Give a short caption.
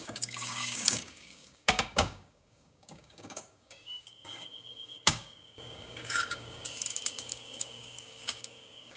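Kitchen handling sounds: a stainless steel fridge door opened, items knocked and set down, and liquid running or being poured.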